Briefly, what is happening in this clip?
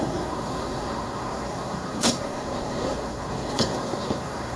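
Sharp mechanical clicks from an RCBO in a domestic consumer unit as an automatic 30 mA RCD test runs on its circuit.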